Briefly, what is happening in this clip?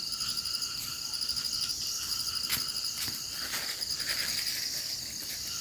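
A steady chorus of insects chirring at several pitches at once, with the buzz of the forest edge carrying on evenly throughout.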